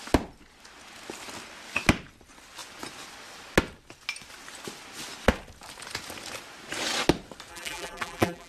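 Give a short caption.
Sledgehammer striking concrete blocks and breaking them apart.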